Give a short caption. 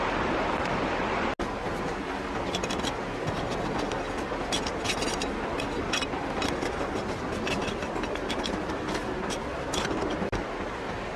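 Metal hand blade digging and scraping into dry, stony soil.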